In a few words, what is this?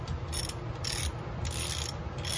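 chainsaw tensioner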